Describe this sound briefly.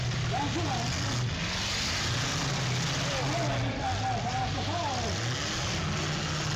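Demolition derby cars' engines revving hard as they ram and shove one another.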